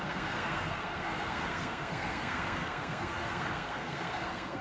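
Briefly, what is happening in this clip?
Japanese level-crossing warning bell ringing in an even, repeating ding-ding.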